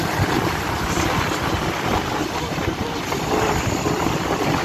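Wind rushing over the microphone on a moving motorbike, over the bike's engine running at road speed.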